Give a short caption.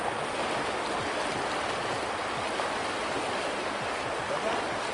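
Steady rushing of flowing river water.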